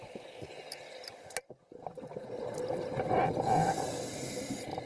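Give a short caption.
Underwater sound picked up through a camera's waterproof housing: muffled water movement and bubbling that swells and fades, with scattered sharp knocks and clicks.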